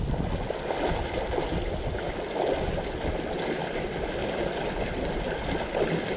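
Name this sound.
wind and water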